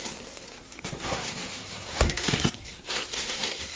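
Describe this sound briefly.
Clear plastic bag around a computer case crinkling and rustling as white foam packing end caps are worked off it, with a few dull knocks in between.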